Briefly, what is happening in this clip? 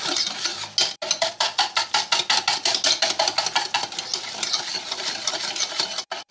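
A utensil beating an egg into creamed ghee and powdered sugar in a bowl.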